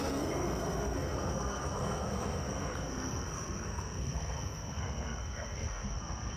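Crickets chirring in a steady, continuous high-pitched chorus over a low background rumble.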